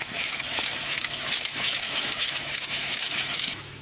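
Rice grains pouring in a stream from a clay pot into another clay pot, a steady grainy hiss that dies away near the end. A steady low hum runs underneath.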